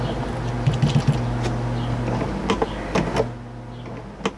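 Low hum of a Tri-ang HO model F-unit diesel's electric motor, powered but stalled and not turning the wheels, with a few sharp clicks as the model is pushed along the track. The hum stops about three and a half seconds in.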